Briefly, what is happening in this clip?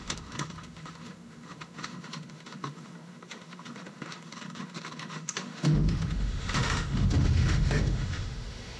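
Hands working wires and plastic parts at a furnace control board: a run of small, quick clicks and rustles.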